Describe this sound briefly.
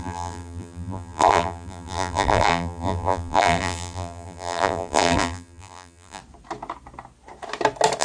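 Hard plastic clicks and knocks as the hinged roof of a toy plastic dollhouse is handled and closed over the rooms.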